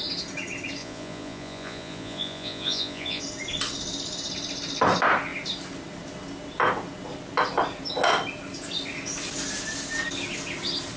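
Kitchenware clinking: about six sharp clinks of utensils against dishes, bunched together in the middle, the loudest two close together. Faint bird chirps in the background.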